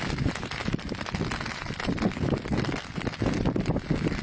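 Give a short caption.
Strong gusty wind buffeting the microphone.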